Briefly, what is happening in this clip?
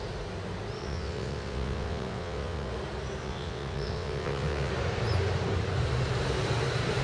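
Steady city-street background noise.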